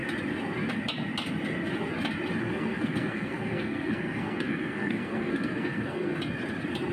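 Stir-frying in a wok over a gas burner: a steady burner-and-sizzle noise, with the metal spatula clinking and scraping against the wok now and then.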